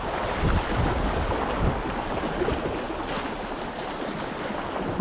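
Shallow river riffle rushing and splashing steadily around a canoe as it is paddled through the fast water.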